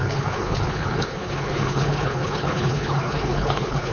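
Steady low hum of a running fan motor, with an even hiss over it.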